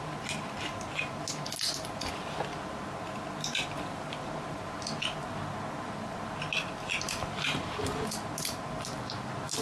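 Small craft knife slitting the sticky tape that binds a pack of 18650 lithium-ion cells, a scattering of faint clicks and crackles.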